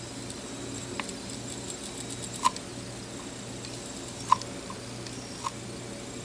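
A black-capped chickadee pecking at peanuts through a wire-mesh feeder: a quick run of faint ticks, then a handful of sharp, separate taps a second or so apart, over a faint steady hum.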